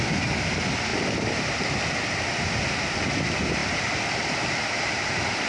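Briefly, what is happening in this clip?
Tall waterfall plunging into a pool: a steady, even rush of falling water.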